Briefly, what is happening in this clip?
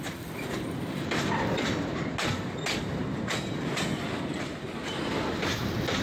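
Steel wheels of passing freight wagons clacking over a rail joint.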